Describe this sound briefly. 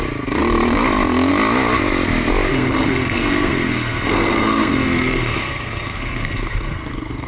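Dirt bike engine heard from the rider's helmet, revving up and down again and again as the throttle opens and closes on the trail.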